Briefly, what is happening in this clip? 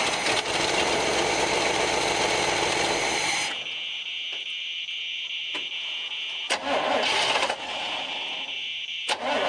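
The 1965 Chevy C10's engine is cranked on the starter without catching.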